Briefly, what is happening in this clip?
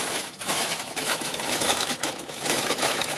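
Paper or plastic craft materials crinkling and rustling as they are handled.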